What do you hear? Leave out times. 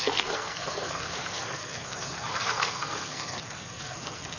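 Muddy creek water sloshing and splashing as a person in a ghillie suit crawls through it, in several louder surges.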